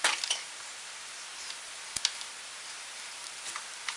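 Light clicks and taps of small screws and plastic tail rotor parts of a Blade 400 RC helicopter being handled with a small screwdriver: a short cluster of clicks just after the start, a single sharp click about two seconds in, and a few light ticks near the end.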